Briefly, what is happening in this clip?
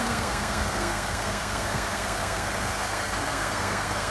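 Artificial waterfall of water pouring from the top of a scaffolding tower and splashing into a pool below. It gives a steady, even rush of falling water.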